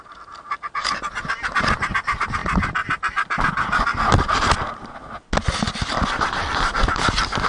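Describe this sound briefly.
Waterfowl calling in rapid runs of quacks and honks.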